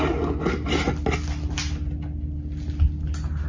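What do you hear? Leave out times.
A lid being closed on a can.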